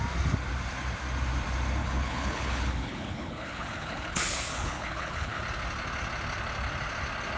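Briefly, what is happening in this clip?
Cat 3116 inline-six diesel of a 1998 Blue Bird GMC school bus running under way.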